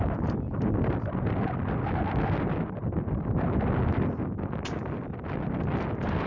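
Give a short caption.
Wind buffeting the microphone: a loud, rushing noise that swells and dips in gusts.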